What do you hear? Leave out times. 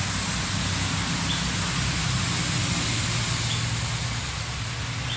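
Forest ambience.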